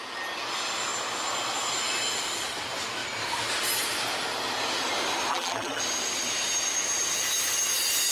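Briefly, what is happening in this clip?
Freight train cars rolling past, their wheels running steadily on the rails.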